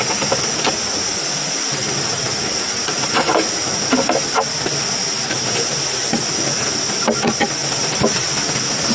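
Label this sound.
chisel and mallet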